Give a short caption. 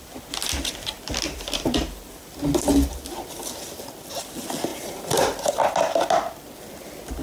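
Plastic crinkling and clicking as a clear plastic box is handled and set down on crinkly plastic sheeting, in scattered bursts.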